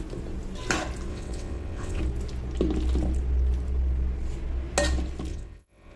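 Chicken in a yogurt-and-spice marinade being mixed by hand in an aluminium bowl, with sharp knocks against the metal bowl about a second in and again near five seconds. It cuts off suddenly near the end.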